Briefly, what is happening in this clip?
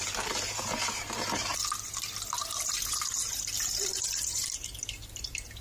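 A metal spoon clinking rapidly against a bowl while stirring sugar and lemon zest.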